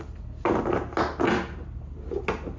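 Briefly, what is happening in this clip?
A deck of tarot cards being shuffled by hand.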